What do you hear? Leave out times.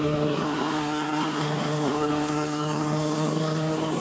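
V8 muscle car doing a burnout: the engine is held at high, steady revs with the rear tyres spinning.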